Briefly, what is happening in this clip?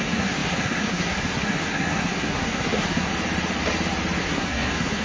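2013 Honda Scoopy scooter's single-cylinder engine idling steadily just after a cold start.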